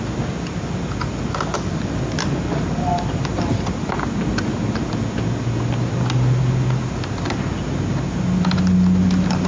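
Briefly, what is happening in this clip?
Scattered small clicks and taps of a screwdriver tip and fingertips on the ribbon-cable connectors and circuit board inside a Panasonic Toughbook CF-30 laptop, as the ribbon cables are worked loose.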